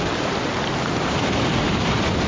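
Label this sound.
surf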